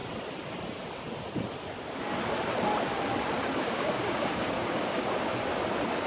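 Creek water rushing down small cascades between boulders: a steady rush that grows louder about two seconds in.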